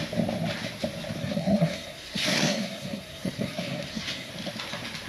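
Pages of a Bible being leafed through, with a short papery rustle about two and a half seconds in and small handling clicks. A low hum of voice runs through the first two seconds.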